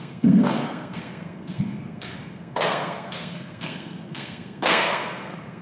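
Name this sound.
impacts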